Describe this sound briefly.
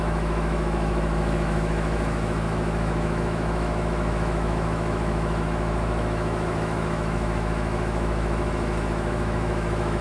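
A small engine running steadily at an even speed.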